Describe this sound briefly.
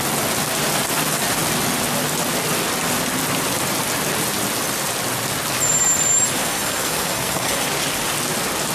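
Steady rain pouring and splashing, a continuous hiss that begins suddenly.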